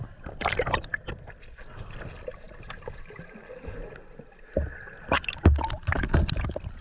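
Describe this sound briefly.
Water sloshing and gurgling with irregular clicks and knocks.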